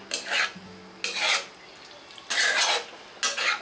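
A flat metal spatula scraping and stirring thick, creamy chicken tikka against the sides and bottom of an enamel-lined pan, in four separate strokes about a second apart.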